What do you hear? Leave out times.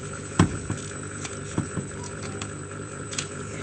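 Light clicks and knocks of plastic and metal as the OPC drum of an HP LaserJet Pro M102A toner cartridge is worked loose and lifted out.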